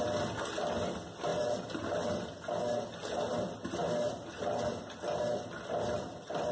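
Colormaq LCA11 top-loading washing machine agitating a tub of water, with regular churning strokes about twice a second. The machine has a failing transmission (câmbio), which the technician says is already making a fairly strong noise.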